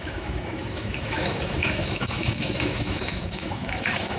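Hot oil sizzling and crackling faintly as batter-coated whole boiled eggs (egg bajji) deep-fry in a kadai. The crackle grows livelier about a second in, as another batter-coated egg goes into the oil.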